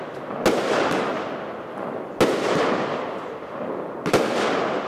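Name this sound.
firework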